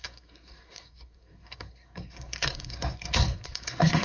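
Clear plastic wrapping on a clear-pocket display book being pulled open by hand, crinkling and tearing. It starts with a few faint clicks, then turns to louder rustling with several sharp crackles from about halfway in.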